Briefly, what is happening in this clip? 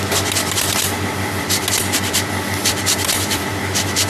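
Orange rind being zested on a small hand grater: a long run of quick, scratchy rasping strokes, coming in short uneven runs, over a faint steady hum.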